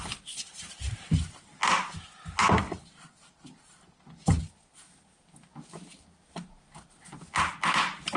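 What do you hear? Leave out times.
Plastic air filter housing and intake hose being handled and pushed into place: scattered knocks and clicks.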